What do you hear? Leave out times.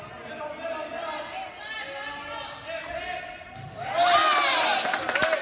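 Voices of players and onlookers calling out through a volleyball rally, with sharp smacks of the ball and its bounces on the hardwood floor echoing in a large gym.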